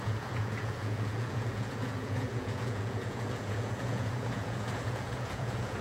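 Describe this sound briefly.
OO gauge model train running along the layout's track: a steady motor hum with wheel noise on the rails.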